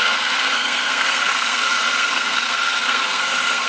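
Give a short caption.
Bandsaw running and ripping a thin strip off the edge of a wooden block, trimming it square, with a steady whine over the sound of the cut.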